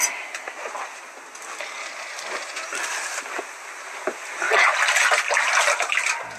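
Hands working a large sheet of wet bread dough over a metal bowl: splashing and light clatter against the bowl, loudest just after the start and again about four and a half seconds in.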